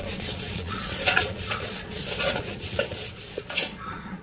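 Green scouring pad scrubbing a small soapy copper pot coated in lemon and salt: quick, irregular rough rubbing strokes, two or three a second, that ease off about four seconds in.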